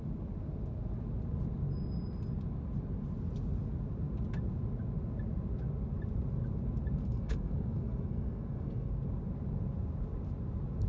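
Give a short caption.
Steady low rumble of a car driving, from road and engine noise.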